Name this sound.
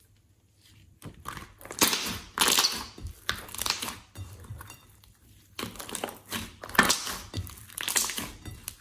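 slime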